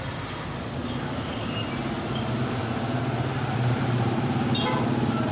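A steady low engine hum, like a motor vehicle running nearby, growing louder through the second half, with a short click about four and a half seconds in.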